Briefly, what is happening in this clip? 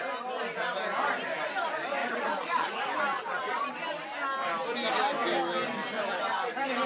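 Many people talking at once: a steady din of overlapping conversation in a crowded room.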